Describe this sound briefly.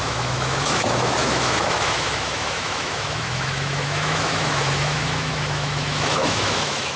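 Toyota FJ Cruiser's V6 engine running steadily as the truck ploughs through a muddy water hole. Mud and water splash against the tyres and body.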